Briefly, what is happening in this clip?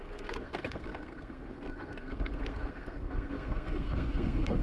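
Mountain bike rolling over slickrock sandstone.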